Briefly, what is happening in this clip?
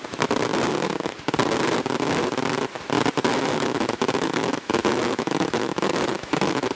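Maltese daytime fireworks battery: aerial shells bursting into many small, sharp reports in a rapid, unbroken barrage, very loud from close to the firing site.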